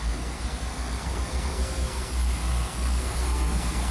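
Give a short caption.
Class 172 Turbostar diesel multiple unit pulling out and running past, its underfloor diesel engines working under power with a deep steady rumble that grows louder as the train gathers speed.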